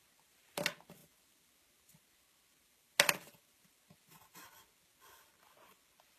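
Watercolor pencil scratching on paper, broken by two sharp knocks about two and a half seconds apart.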